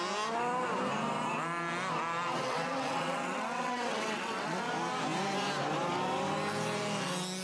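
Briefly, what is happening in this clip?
Several small two-stroke petrol engines of fifth-scale RC dirt mod race cars running together, each revving up and down so their pitches overlap and keep rising and falling as the cars lap.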